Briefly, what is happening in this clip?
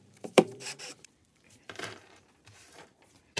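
Cordless drill-driver running in short bursts, driving screws through a steel hinge into wood.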